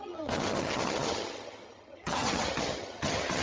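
Machine-gun fire in three rapid bursts: the first about half a second in, the second just past two seconds, the third just past three seconds. Each burst trails off in echoes.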